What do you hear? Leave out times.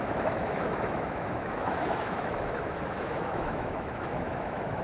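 Sea surf washing against a rocky shore, a steady rushing noise.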